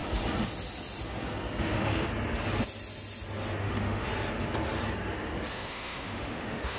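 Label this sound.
filling machine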